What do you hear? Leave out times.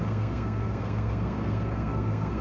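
A ship's engines running with a steady low drone, under a constant even rushing hiss.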